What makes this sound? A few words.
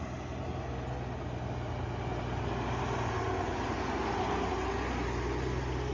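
truck engine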